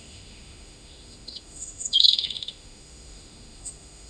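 A small bird calling: a few high chirps, then a short rapid trill about two seconds in.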